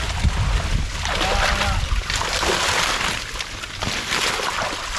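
Water splashing and sloshing as people wade and haul a fishing net by hand, with faint voices.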